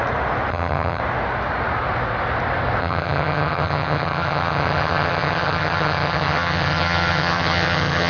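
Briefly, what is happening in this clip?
Four Europrop TP400 turboprop engines of an Airbus A400M Atlas transport at take-off power, a steady low drone with propeller noise as it rolls, lifts off and climbs past.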